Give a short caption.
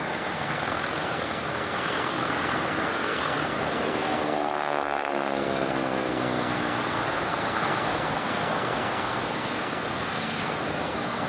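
Single-engine propeller aircraft flying by with a steady engine drone.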